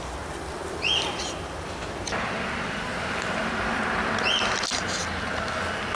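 Dry cat food rattling into a metal tray, building to a sharp clatter past the middle, with a couple of clicks near the end. A short high-pitched call sounds about a second in and again about halfway.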